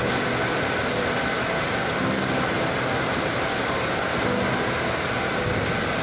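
Steady rushing noise of a rainstorm, wind and rain on the microphone, with no clear single event.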